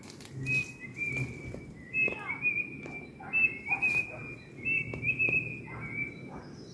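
A run of short, high whistled notes, about a dozen over roughly seven seconds, stepping slightly up and down in pitch. A fainter, higher note follows near the end.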